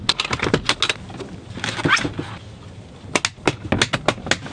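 Sharp clicks and knocks of camera gear and a hard plastic equipment case being handled, in a cluster near the start and another burst about three and a half seconds in.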